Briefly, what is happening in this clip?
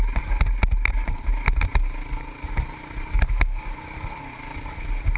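Honda CRF450X single-cylinder four-stroke dirt bike engine running and revving up and down while ridden over a rough dirt trail. It is heard from a helmet-mounted camera, with heavy wind buffeting on the microphone and frequent knocks from bumps.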